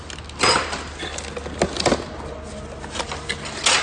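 Clear plastic packaging bag crinkling and a small cardboard parts box being handled, heard as a few short rustling bursts over a steady low hum.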